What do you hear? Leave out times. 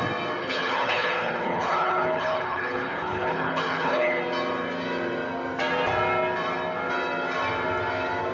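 Church bells pealing without a break, several bells of different pitches ringing over one another.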